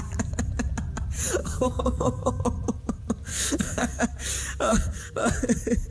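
A man laughing loudly and heartily in a long run of short 'ha-ha' bursts, each dropping in pitch, over a steady low background drone.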